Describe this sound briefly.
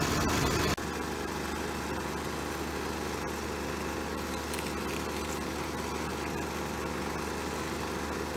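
Chunks of iron ore rock knocking together in a plastic bucket, several sharp clacks.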